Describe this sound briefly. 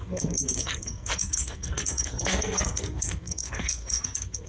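Small dog pawing and nosing at a soft blanket: faint, irregular rustling and scratching of fabric with soft crackles throughout.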